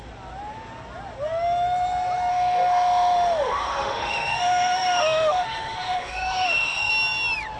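A crowd shouting and cheering, many long held calls overlapping at different pitches, loudest from about one and a half seconds in. A low rumble of passing vehicles runs underneath.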